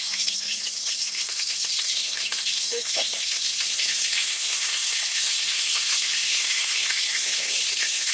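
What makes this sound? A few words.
frying food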